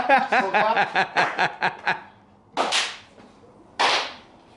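Men laughing and talking, then two sharp slaps of hands about a second apart.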